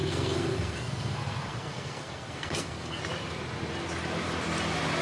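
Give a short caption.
Street traffic: motor vehicle engines humming past.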